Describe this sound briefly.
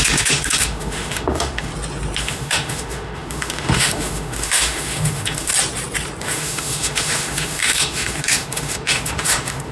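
Hands handling a kraft paper mailer, with scattered taps and paper rustles.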